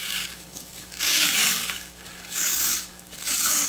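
Blue painter's tape being pulled off the roll in about four short, noisy pulls as it is wrapped around a bowl on the lathe.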